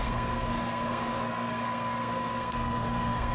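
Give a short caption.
Outdoor condensing unit of a central air conditioner running: a steady hum from the compressor and condenser fan.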